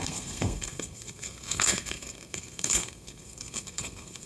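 Toy packaging being handled and opened: crinkling and tearing rustles with a couple of sharper crackles, the loudest nearly two seconds and about three seconds in.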